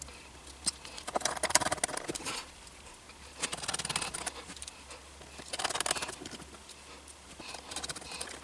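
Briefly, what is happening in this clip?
Small screwdriver turning the screws that clamp an FEP film into a resin printer's vat frame.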